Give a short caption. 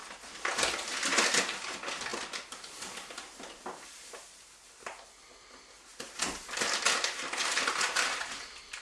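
Crinkling and rustling of a bag of white sugar as sugar is poured out of it, in several spells.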